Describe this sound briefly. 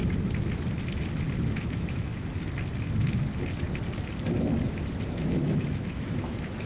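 Heavy rain pouring steadily, with thunder rumbling low in waves.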